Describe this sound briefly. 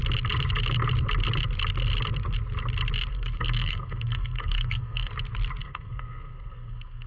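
Car driving slowly over a gravel forest track.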